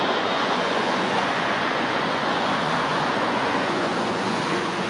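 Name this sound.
train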